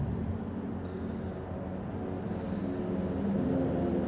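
A steady low engine drone, with a pitch that shifts slightly about halfway through.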